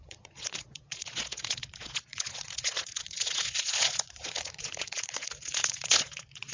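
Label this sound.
snack wrapper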